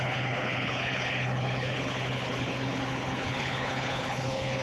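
Off-road SUV engine held at steady revs under load, with tyres spinning and churning through snow as the vehicle is pulled up an icy slope on a tow strap.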